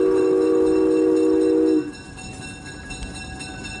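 Virginia & Truckee Railroad locomotive sounding a long three-note chord on its whistle, which cuts off sharply about two seconds in. After that the train keeps rolling with a steady rumble and rattle.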